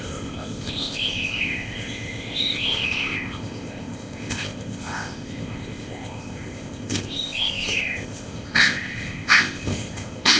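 A knife and a wooden spatula scrape and tap on a cutting board while cutting and lifting a slice of a thin egg-based pizza, with three short, sharp scrapes near the end. Behind this, chirping calls come twice as short runs of stepped notes.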